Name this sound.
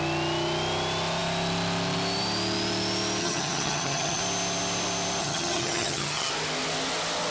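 drag car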